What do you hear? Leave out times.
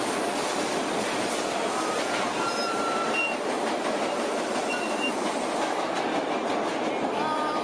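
Vintage R1/R9-era subway train running through a tunnel, heard from inside the lead car: a loud steady running noise. Scattered short high squeaks come from the hand grab being held.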